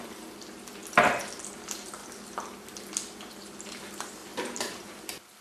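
Eggs frying in bacon grease in an electric skillet: a steady sizzle with scattered small pops and crackles. Two knocks stand out, at the start and, louder, about half a second in. The sizzle drops away just before the end.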